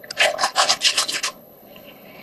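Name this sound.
plastic packaging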